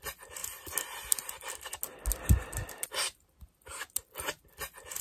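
Long fingernails tapping and clicking close to the microphone in a quick, irregular run of sharp clicks, with a short pause a little after three seconds in. There is a low thump about two and a half seconds in.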